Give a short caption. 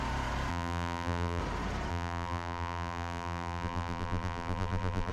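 Frontier OS27 portable bandsaw mill running, its petrol engine driving the band blade through a spruce log.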